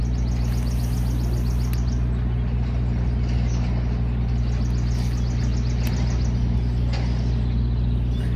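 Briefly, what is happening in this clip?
A motor running steadily, a constant low hum, with birds chirping briefly now and then above it.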